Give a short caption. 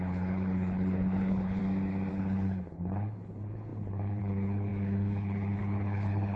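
Heavy truck's diesel engine pulling a load of over a thousand concrete blocks uphill, running at a steady, loud drone.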